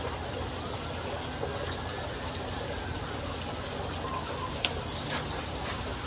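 Water trickling steadily in a fish tank, as from the aquarium's filter return, with one sharp click about four and a half seconds in.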